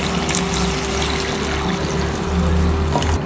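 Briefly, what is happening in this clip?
Milk pouring in a steady stream from a steel tumbler into a clay pot.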